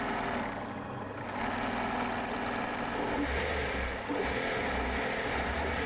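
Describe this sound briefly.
Sewing machine running steadily, its needle stitching a free-motion embroidery outline through hooped fabric.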